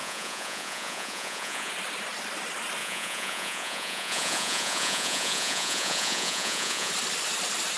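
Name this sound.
stream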